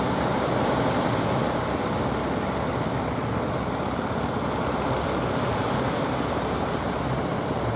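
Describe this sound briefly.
Steady wash of surf and wind on the microphone, with the low, steady drone of fishing boat engines underneath.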